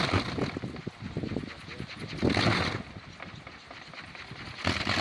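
Kolecer, a long wooden wind propeller on a tall pole, spinning in the wind with a loud rushing whir that swells three times, about every two and a half seconds, mixed with wind on the microphone.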